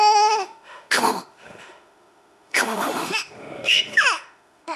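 Dogs barking and growling in rough play, in several short bursts with a few falling yelps, mixed with a toddler's laughing squeals.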